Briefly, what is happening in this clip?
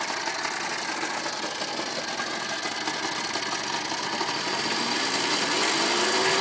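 The single-cylinder two-stroke engine of an IWL Berlin scooter, freshly revived, running at a steady idle.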